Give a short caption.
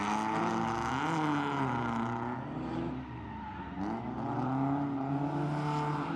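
Nissan 240SX drift cars' engines revving up and falling back in repeated sweeps through a slide.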